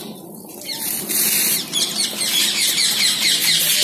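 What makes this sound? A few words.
birds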